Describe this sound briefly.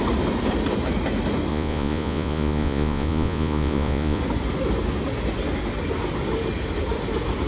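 Railroad cars rolling past on the rails, a steady rumble of wheels on track that swells and eases slightly.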